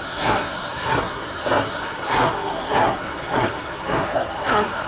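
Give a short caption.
Midland Railway Johnson 0-4-4 tank steam locomotive pulling away with a push-pull train.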